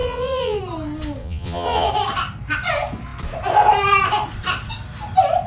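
Baby laughing in high-pitched squealing bursts, one long rising-and-falling squeal near the start and shorter laughs after it.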